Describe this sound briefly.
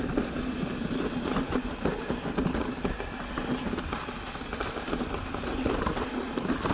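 Mountain bike rolling down a rough dirt trail: tyres rumbling over the ground and the bike rattling with frequent small knocks.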